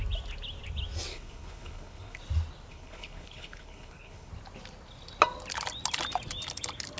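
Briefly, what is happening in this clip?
Boiled loquat-leaf water being ladled from a cast-iron pot and strained through cheesecloth: liquid pouring and trickling.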